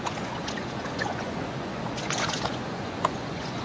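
Water sloshing and lapping at the surface, with small splashes from a hooked trout thrashing near the surface, a quick cluster of them about two seconds in and a single sharp splash near the end.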